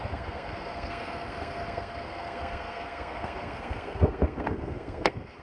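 Wind rumbling on the microphone, then a few short clicks and knocks in the last two seconds as the Porsche Panamera's door is opened.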